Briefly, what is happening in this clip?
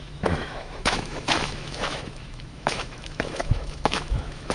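Footsteps of a hiker walking downhill on a dirt trail covered with fallen leaves: a steady run of irregular steps.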